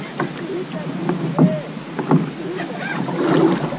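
Water slapping against the hull of a fishing kayak in short, irregular splashes and knocks, several in a few seconds.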